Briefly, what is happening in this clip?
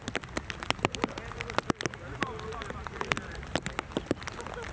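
Raindrops hitting the plastic sheet wrapped over the camera, heard as many sharp, irregular taps over a steady hiss of rain.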